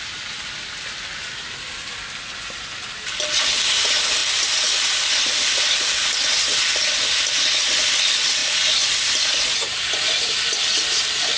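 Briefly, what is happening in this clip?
Pieces of unripe seeded banana sizzling in hot oil in a metal kadai, freshly coated with ginger and green-chilli paste and stirred and scraped with a spatula.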